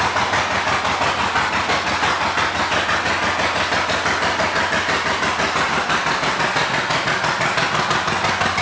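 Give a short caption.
2018 Harley-Davidson Softail Slim's Milwaukee-Eight V-twin idling steadily through Vance & Hines aftermarket pipes, its firing pulses even and regular.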